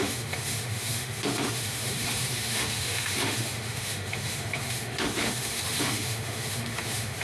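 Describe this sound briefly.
Kimchi fried rice sizzling in a nonstick frying pan while a wooden spatula stirs and scrapes it, with several sharp knocks of the spatula against the pan.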